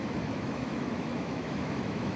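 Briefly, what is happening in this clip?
A steady rushing background noise.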